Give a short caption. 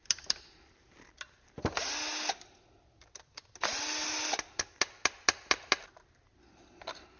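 Hand tools working on a motorcycle's rack of carburetors: a screwdriver clicking on the carb screws and a hammer tapping the carb bodies.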